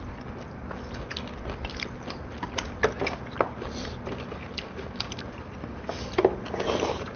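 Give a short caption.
People eating at the table: chewing.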